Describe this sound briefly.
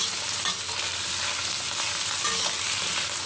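Shiitake and wood ear mushrooms sizzling in hot oil in a stainless steel wok while a metal spatula stirs and scrapes them.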